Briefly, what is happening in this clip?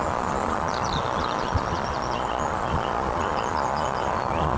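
Outdoor ambience.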